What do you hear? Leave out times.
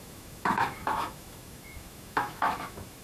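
A spoon scraping and knocking against a stainless steel roasting tray while basting, scooping pan juices over a roast.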